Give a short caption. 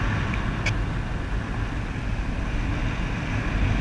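Wind rushing over the microphone in flight.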